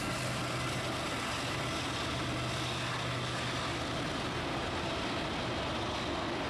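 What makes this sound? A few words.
freight train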